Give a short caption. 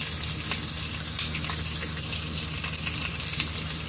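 Bacon rashers frying in hot fat in a pan: a steady sizzle with scattered small pops and crackles.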